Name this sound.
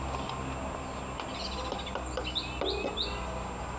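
digging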